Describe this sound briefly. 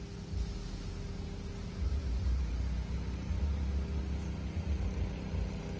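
Vehicle engine running steadily at low speed on the drag strip while the track is being dried.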